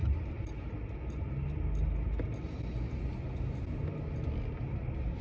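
Steady low rumble of a car in motion heard from inside the cabin: engine and road noise while driving at speed.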